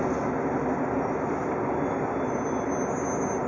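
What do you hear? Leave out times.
Orion V transit bus heard from inside the cabin: its diesel engine runs with a steady drone while standing at a stop.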